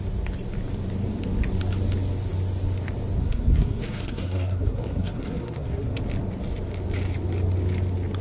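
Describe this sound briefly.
Cats crunching dry kibble from a dish, heard as scattered small crunchy clicks.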